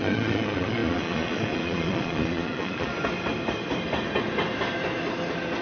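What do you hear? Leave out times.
Double-stack intermodal well cars rolling past: a steady rumble of steel wheels on rail with a faint high squeal.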